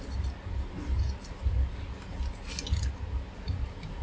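Fingers handling a small circuit board and its white plastic connector housing: dull low knocks and rubbing, with light plastic clicks, a cluster of them about three seconds in.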